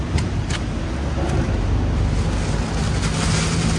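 Low steady rumble of street traffic. Within the first second there are two sharp clicks as a knife cuts bananas from the bunch, and near the end a plastic bag rustles.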